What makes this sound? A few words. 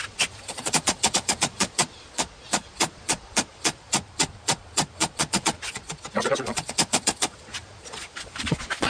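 clutch lever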